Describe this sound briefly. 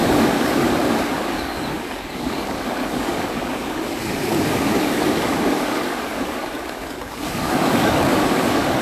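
Sea surf.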